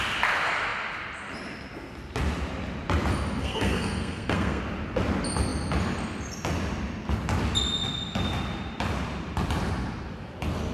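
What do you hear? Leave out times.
Basketball bouncing on a hardwood gym floor: irregular thuds from dribbling and loose-ball bounces.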